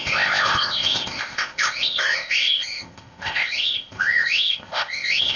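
Amazon parrot squawking loudly, riled up: a rapid run of harsh calls that rise and fall in pitch, with a short lull about halfway through.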